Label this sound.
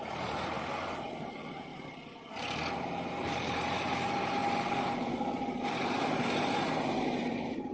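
tractor engine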